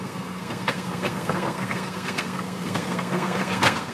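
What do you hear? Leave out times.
Hyundai crawler excavator's diesel engine running steadily under load as its bucket digs into a rocky hillside.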